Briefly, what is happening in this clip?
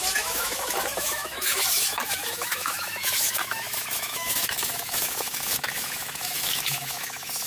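Hands handling sheets of foam wrapping paper and ribbon on a tabletop: rustling with irregular sharp clicks and taps.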